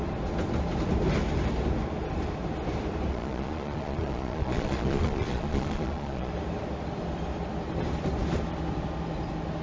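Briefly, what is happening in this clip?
Scania L94UB single-deck bus heard from inside the saloon while under way: its 9-litre five-cylinder diesel pulls with a steady drone over road rumble, body rattles and occasional knocks.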